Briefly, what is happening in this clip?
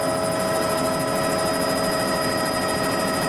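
Helicopter in flight heard from inside its cabin: a loud, steady drone of engine and rotors with constant high whining tones over it.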